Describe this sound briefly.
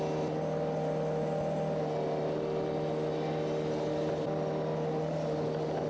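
Kubota mini excavator running steadily with its engine and hydraulics, a loud even drone with a few held tones.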